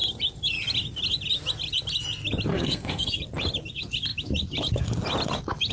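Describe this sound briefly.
A brood of domestic chicks peeping nonstop in a dense, high-pitched chorus, with the mother hen's occasional low clucks.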